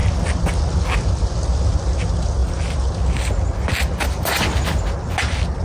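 Footsteps and scuffs on a concrete tee pad as a disc golfer steps into a throw, the strongest in the last two seconds, over a low wind rumble on the microphone.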